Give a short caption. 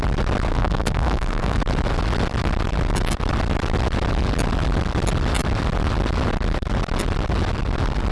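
Honda CBR125R's single-cylinder engine under way, heavily covered by wind noise on the camera microphone at road speed.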